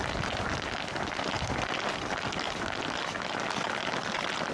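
Footsteps of a football team walking together on pavement in cleats: a dense, irregular patter of many overlapping clicks.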